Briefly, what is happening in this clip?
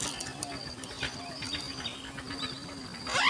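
Yellow-vented bulbul nestlings begging in the nest.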